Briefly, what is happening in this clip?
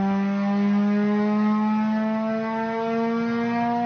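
Stock Honda K20A2 four-cylinder engine at full throttle on a chassis dyno, revs climbing steadily from about 5,000 to over 8,000 rpm with VTEC engaged, breathing through a 55 mm intake restrictor.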